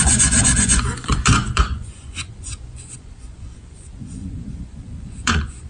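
A 300-grit diamond stone on a KME guide rod rubs quickly back and forth along a steel knife edge and stops about half a second in. A few light knocks and a single click near the end follow as the knife clamp is handled.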